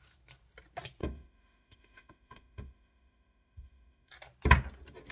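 Tarot cards being shuffled and handled, with soft scattered clicks and flicks of card against card, then a single loud thump about three-quarters of the way through as cards are laid down on the wooden table.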